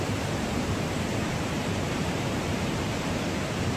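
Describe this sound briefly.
Mechanical curtain waterfall pouring from a road bridge into a canal: a steady, even rush of falling water.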